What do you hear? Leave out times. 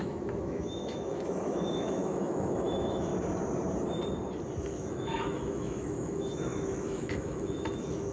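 Insects chirping in the garden: a high, steady trill that starts and stops in long stretches.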